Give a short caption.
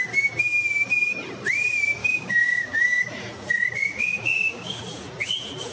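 A girl whistling a tune by mouth, in quick gliding notes that rise and fall, ending in a rapid trill.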